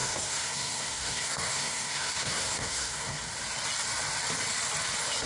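Bone-in meat pieces and garlic cloves sizzling as they fry in oil in a granite-coated pot, stirred with a wooden spoon that knocks and scrapes against the pot now and then.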